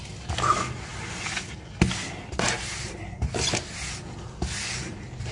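Slime being stirred and handled in a plastic bowl: repeated soft rubbing noises with short pauses, and a sharp knock a little under two seconds in.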